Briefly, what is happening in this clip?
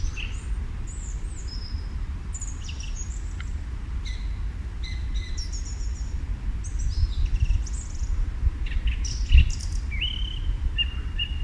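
Small songbirds singing and calling at dusk: scattered high chirps and phrases.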